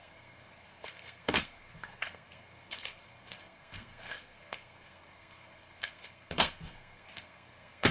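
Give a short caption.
Trading cards being handled.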